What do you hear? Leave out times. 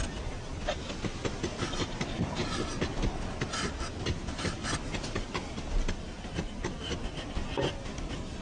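Knife blade scraping and scratching grooves into a dried clay wall.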